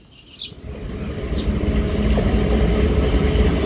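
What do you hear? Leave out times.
Electric train approaching on the line, its low rumble and hum building steadily from faint to loud.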